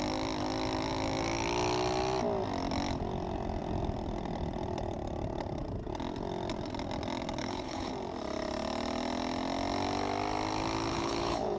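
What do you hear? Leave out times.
Pit bike engine running close up while riding, its pitch climbing as it accelerates and dropping back several times.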